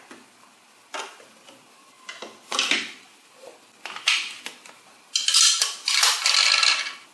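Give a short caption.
Large plastic building blocks clicking and knocking as they are pressed together and set down.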